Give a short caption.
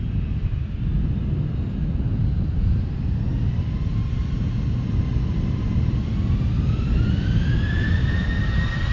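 Boeing 737-800's CFM56-7BE turbofan engines spooling up for takeoff.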